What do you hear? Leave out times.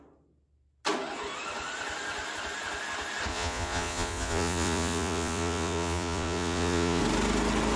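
Homemade bandsaw sawmill's gasoline engine started on an electric starter.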